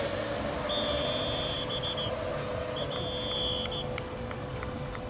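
RC racing boats running at speed on the water: a steady motor whine over a wash of water and wind noise. Two high-pitched tones, each about a second long, sound about half a second in and again about two and a half seconds in, and a few light clicks follow.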